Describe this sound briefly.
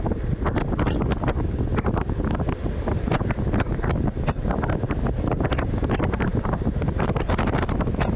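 Heavy wind buffeting the microphone of a camera on an electric scooter moving at around 40 to 55 km/h: a loud, steady, deep rush, broken by frequent small clicks and knocks.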